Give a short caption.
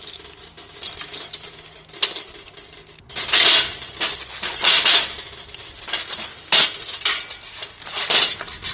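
Aluminium camp-table frame and wooden panels being assembled by hand: irregular clicks, clacks and knocks of metal and wood parts being set and fitted.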